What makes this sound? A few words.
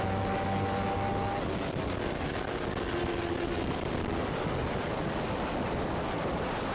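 motorcycle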